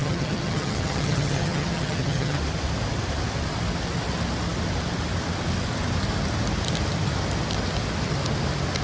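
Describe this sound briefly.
Steady outdoor street noise of traffic on wet roads.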